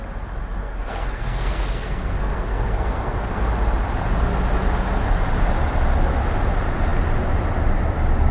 Celetna, Prague - From my hotel room window, Celetna, Prague
9am, street sounds recorded from my 1st floor hotel room window. Just as it started to lightly snow.